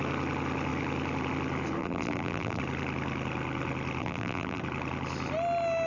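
Dodge Charger Scat Pack's 392 HEMI V8 idling steadily just after a cold start. Near the end a loud held high tone, falling slightly in pitch, sounds for about a second over the engine.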